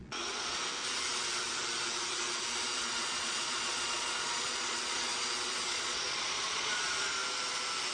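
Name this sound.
angle grinder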